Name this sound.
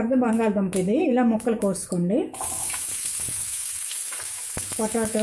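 frying potatoes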